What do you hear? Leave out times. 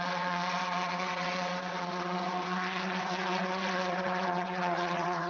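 Model-aircraft pulse jet running with a loud, steady, rasping buzz, the sound of the V1 doodlebug.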